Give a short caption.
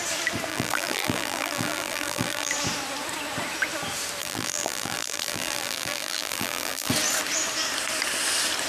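Raw chicken thigh being rinsed and rubbed by hand in stream water.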